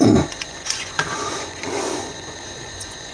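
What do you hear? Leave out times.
Small metal parts of a 0–1 inch micrometer being handled and fitted together.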